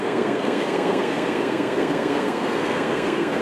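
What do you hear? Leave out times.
A train of R46 New York City subway cars rumbling into an underground station on steel rails.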